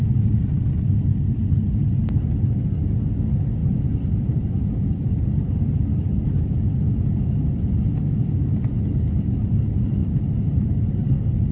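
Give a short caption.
Steady low roar of an Airbus A350-900's passenger cabin in flight, engine and airflow noise heard from inside.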